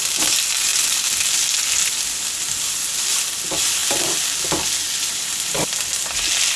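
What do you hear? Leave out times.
Sliced onion and pork frying in a hot nonstick pan with a steady sizzle while being stirred with a wooden spatula.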